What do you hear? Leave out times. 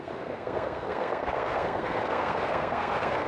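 Wind rushing and buffeting over a helmet camera on a galloping horse, with the horse's hoofbeats knocking irregularly underneath.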